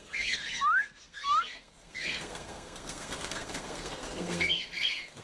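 Cockatiels in a colony aviary: two short rising whistles among other calls, then a flurry of wingbeats as birds fly up for a couple of seconds, and more calls near the end.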